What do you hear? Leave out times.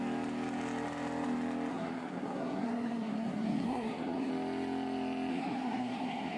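Cruiser motorcycle engine held at high revs through a burnout, the rear tyre spinning on the pavement.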